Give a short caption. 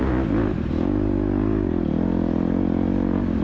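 Dirt bike engine running hard in a race, its revs rising and falling continually with the throttle, over a clatter of knocks from the bike on rough ground.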